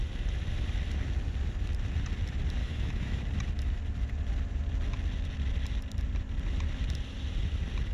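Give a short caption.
Quad bike engine running under way.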